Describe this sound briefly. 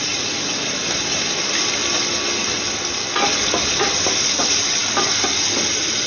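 Sliced onions, garlic and curry leaves sizzling steadily in hot oil in a stainless steel kadai.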